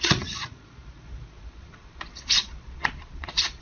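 Small plastic parts of an electric shower's valve housing being handled and pressed by hand: a short scraping rasp about a quarter second in, then a few light plastic clicks.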